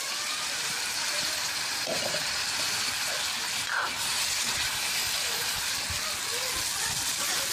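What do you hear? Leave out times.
Chopped onions and tomatoes sizzling in oil in a steel kadai over a wood fire, with a metal ladle scraping and clinking against the pan as they are stirred.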